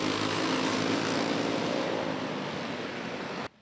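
Winged outlaw dirt karts' small engines running at racing speed in a steady, hazy drone that slowly fades, then cuts out suddenly near the end.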